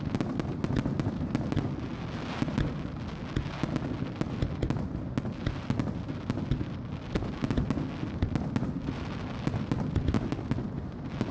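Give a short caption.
A fireworks display of aerial shells launching and bursting.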